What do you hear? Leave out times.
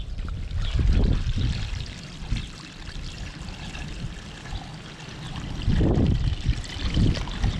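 Water pouring and trickling, with several low rumbling swells.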